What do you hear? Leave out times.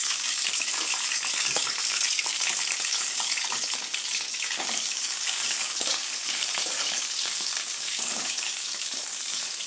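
Chicken sizzling as it fries in hot oil in a deep metal pan.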